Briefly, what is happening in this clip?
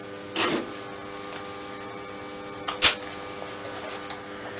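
HO-scale model train layout.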